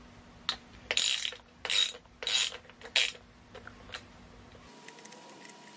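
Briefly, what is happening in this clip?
Socket ratchet undoing the centre bolt of a cleanable oil filter.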